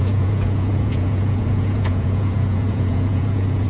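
Fishing boat's engine running with a steady low drone, and a few sharp knocks from work on deck scattered over it.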